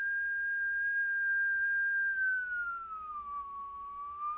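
A person whistling one long, almost pure note, close to a sine wave. It holds steady for about two seconds, then slides down in pitch and starts to rise again near the end.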